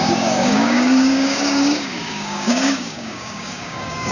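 A Chevrolet mega mud truck's Duramax turbo-diesel engine revving hard at full throttle, its pitch climbing, dropping about one and a half seconds in, then climbing again twice as the throttle comes on and off.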